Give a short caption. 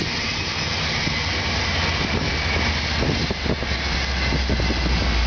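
A BNSF freight train of covered hopper cars rolling past with a steady rumble of wheels on rail.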